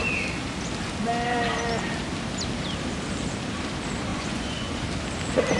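Sheep bleating in a moving flock: one wavering bleat about one and a half seconds in, and another starting at the very end, over a low steady background noise.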